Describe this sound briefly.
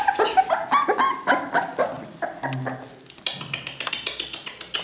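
Four-week-old Ca de Bou (Mallorca mastiff) puppies yipping and whining.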